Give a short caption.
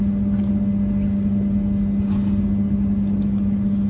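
Steady electrical hum from a CNC router's powered-up control cabinet.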